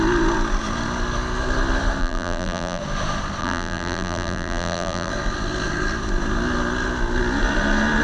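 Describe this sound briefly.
KTM 250 SX-F motocross bike's single-cylinder four-stroke engine under way, its pitch rising and falling again and again as the throttle is opened and closed.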